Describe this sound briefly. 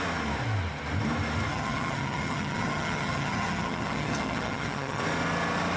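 Porsche 718 Cayman GT4 Clubsport's flat-six heard from inside the cockpit, running steadily at low revs in first gear.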